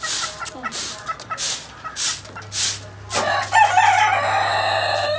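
Chickens clucking in short calls, then a rooster crows once, a long call of about two seconds starting about three and a half seconds in.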